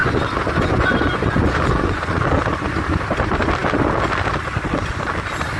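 Wind rushing and buffeting against the microphone from a moving car, over the rumble of the car on the road.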